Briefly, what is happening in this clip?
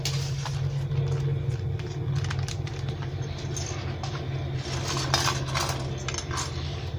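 Clear plastic bag crinkling and rustling as it is handled and pulled open, with plastic model-kit sprues clicking against each other inside. A steady low hum runs underneath.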